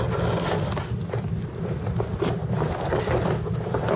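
A hand sliding on and handling a corrugated cardboard pizza box, with scattered small taps and scuffs, over a steady low hum.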